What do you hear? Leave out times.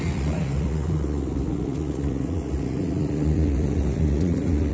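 Street traffic: motorcycle and car engines running steadily.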